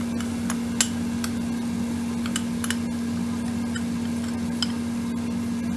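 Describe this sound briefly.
Sauce mixture sizzling faintly in a hot frying pan of onions and capsicum, with a handful of short sharp pops and clicks, over a steady low hum.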